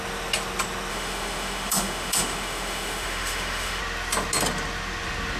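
Sharp metallic clicks and knocks from a hand-crank rod working a grain cart's roll tarp: two loud ones about one and a half seconds in and a short cluster near the end, over a low steady hum.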